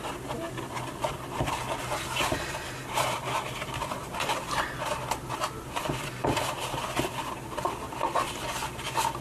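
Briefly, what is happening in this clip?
Hands handling and pressing a glued paper box: paper rustling and rubbing.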